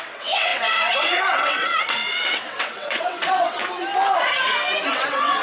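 Teenage rugby players and spectators shouting and calling over one another, several voices at once, with a few sharp clicks among them.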